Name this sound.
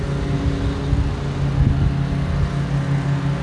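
machine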